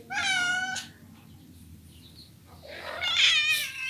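Domestic cats meowing twice: a short meow about half a second in, then a longer, wavering meow near the end.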